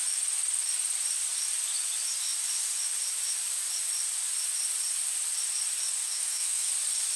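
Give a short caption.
Insects calling steadily: a continuous high-pitched drone under rows of rapid, evenly pulsed chirping that breaks off briefly now and then.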